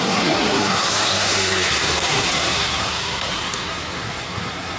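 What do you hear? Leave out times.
Street traffic: a steady rumble of motor vehicles.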